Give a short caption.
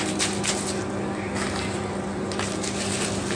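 Gloved hands squeezing and crumbling damp white cement in a metal bowl: gritty, crackling squelches in quick succession.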